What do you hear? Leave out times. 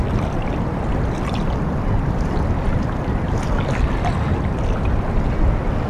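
Wind rumbling on the microphone, with small waves lapping against the bank.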